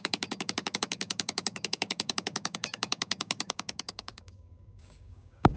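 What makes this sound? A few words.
trowel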